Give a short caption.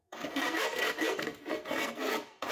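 Hand abrasive scrubbed quickly back and forth on the steel Moroso oil pan, in four bursts of rapid strokes with short pauses between them. This is the pan being scuffed clean of its plating before welding.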